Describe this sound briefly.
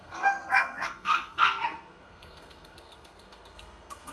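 Spitz puppy barking in short, high yaps.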